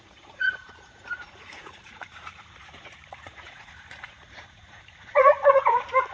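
American foxhound hunting dogs giving tongue: a brief high whine about half a second in, then a quick burst of several yelping barks near the end, the sound of hounds working the trail of a paca.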